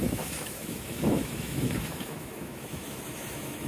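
Kobelco excavator running steadily while its bucket works the demolition rubble, with about three knocks and crunches of brick debris in the first two seconds. Wind on the microphone.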